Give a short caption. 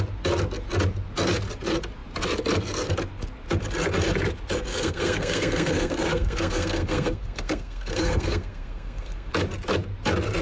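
Metal spoon scraping soft freezer frost off the inside wall of a freezer, in many short, irregular rasping strokes.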